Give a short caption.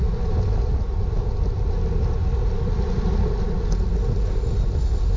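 Wind rushing over the microphone of a GoPro on a racing bicycle riding at speed in a criterium pack: a loud steady rumble, with scattered sharp clicks throughout.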